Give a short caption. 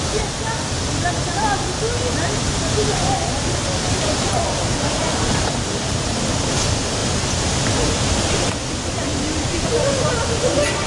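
Small hydroelectric turbine and generator running: a steady rushing noise of water driving the turbine through its penstock, with a low hum underneath.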